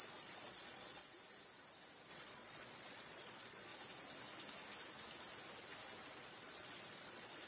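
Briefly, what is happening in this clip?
Kaempfer cicada (niiniizemi) singing: a continuous, high-pitched buzzing drone with no breaks, its pitch shifting slightly a few times.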